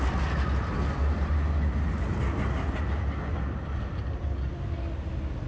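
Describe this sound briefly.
Low vehicle rumble over urban background noise.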